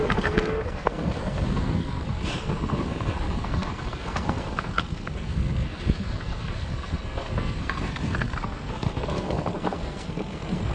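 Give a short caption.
Specialized Turbo Levo electric mountain bike descending a dirt forest trail: a steady rumble of wind on the microphone and tyres on the ground, broken by frequent sharp clicks and rattles from the bike over roots and bumps.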